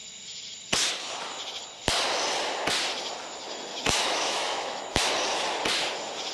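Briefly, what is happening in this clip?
A small seven-shot consumer firework cake (Sun's Fireworks Dalmatian) firing its shots one after another.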